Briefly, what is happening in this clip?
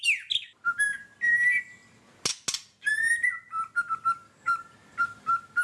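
White-rumped shama (murai batu) singing.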